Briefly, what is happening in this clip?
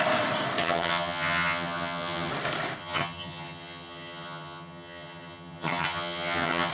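Hand-cranked drum carder turning, its wire-toothed drums combing through wool fleece.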